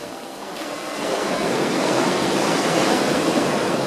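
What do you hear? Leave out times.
Ocean surf on a sandy beach.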